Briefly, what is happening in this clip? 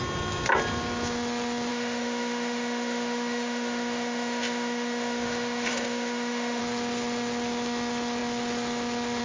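Steady electrical hum, one low tone with a stack of higher overtones, with a few sharp clicks and short scrapes from parts being handled.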